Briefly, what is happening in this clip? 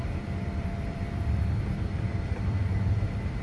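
Boeing 787-8 jet engines at takeoff and climb power heard inside the cabin.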